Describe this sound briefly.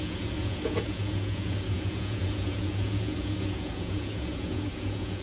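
A steady low mechanical hum.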